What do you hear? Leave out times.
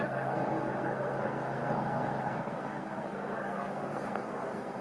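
A flock of geese honking.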